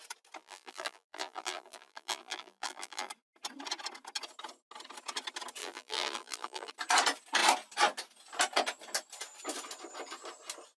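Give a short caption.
Irregular scratchy rubbing and knocking of wood: a glue brush scrubbing over wooden strips and the strips sliding and bumping together as they are pressed into a panel and clamped with pipe clamps.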